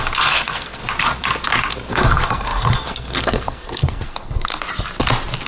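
Fabric rustling close to the microphone, with many irregular crackles and soft knocks.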